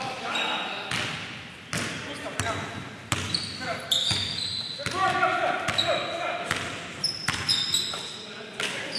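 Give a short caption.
Live basketball game sound in a large gym: players' voices, with a basketball bouncing on the hardwood floor, in a hall echo. The sound changes abruptly at several edit cuts.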